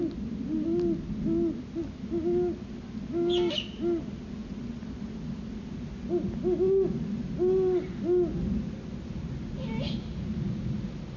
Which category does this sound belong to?
Soundscapes > Nature